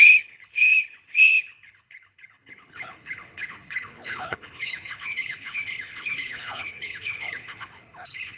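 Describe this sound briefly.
Grey francolin calling: loud, sharp, high notes repeated in series.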